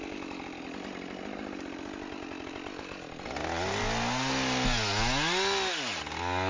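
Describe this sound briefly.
Gasoline chainsaw idling and being revved up again and again as it cuts into the base of a standing dead tree, each rev rising and falling in pitch.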